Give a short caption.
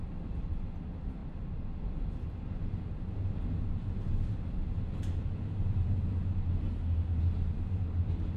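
Cabin running sound of a KiHa 54 diesel railcar at about 55 km/h: the steady low drone of its twin Niigata DMF13HS diesel engines and the rumble of the wheels on the rail.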